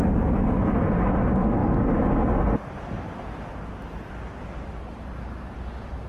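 Jet engines of a twin-engine widebody airliner climbing away after takeoff: a loud, steady rumble that cuts off abruptly about two and a half seconds in. Fainter, distant jet noise follows as a second airliner comes low over the runway.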